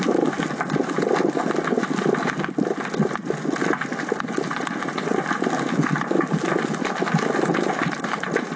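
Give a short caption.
Underwater crackling and clicking of small rocks rolled across the sea floor by the current and tide.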